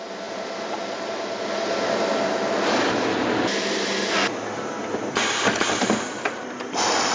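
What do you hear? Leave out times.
Factory floor noise fading in: machinery running steadily.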